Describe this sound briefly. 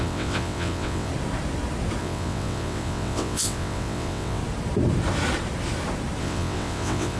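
Scattered small clicks and taps of a screwdriver driving the screws that hold a laptop motherboard in place.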